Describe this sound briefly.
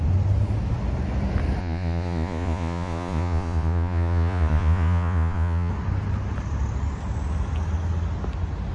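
Passing road traffic: a steady low rumble with vehicles swelling by and fading.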